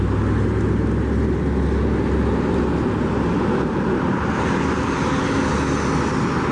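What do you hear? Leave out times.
Diesel engine of a GP40-2 freight locomotive running as it rolls slowly past pulling hopper cars.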